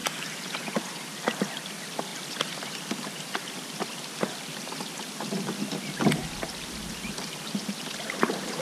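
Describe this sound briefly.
Light rain falling on the river and the kayak: a steady hiss with scattered, irregular drop ticks.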